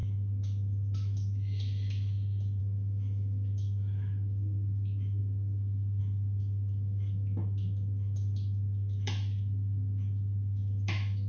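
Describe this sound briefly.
A steady low hum throughout, with faint, scattered taps and scrapes of a spoon against a saucepan and a glass baking dish as cooked mince is spooned out.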